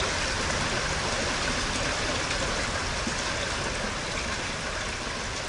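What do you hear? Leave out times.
Small woodland stream running over rocks.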